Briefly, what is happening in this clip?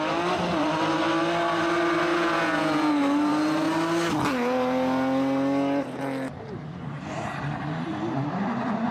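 Rally cars at full throttle on a tarmac stage, one after another.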